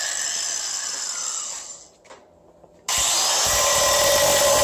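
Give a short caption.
Angle grinder with a cut-off disc cutting into the aluminum case of a Mazda Miata transmission: a loud, steady high whine with grinding.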